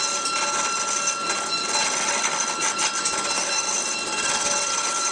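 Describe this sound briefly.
Wood lathe running while a hand-held turning tool cuts into a large spinning wooden blank: a continuous rough scraping and chattering of the chisel on the wood over a steady high whine from the machine.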